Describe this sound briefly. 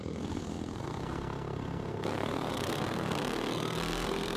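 Minibike engine running hard under throttle on a dirt trail, its pitch holding and dipping as the rider rolls on and off.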